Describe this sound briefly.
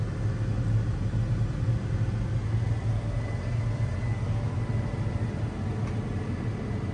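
The 6.7L Cummins diesel of a Freightliner M2 truck idling steadily.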